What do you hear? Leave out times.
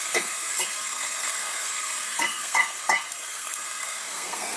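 A forge hissing steadily while it heats steel rebar.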